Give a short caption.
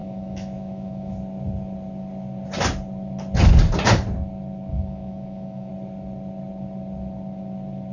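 Steady electrical hum of a glass-door drinks fridge running.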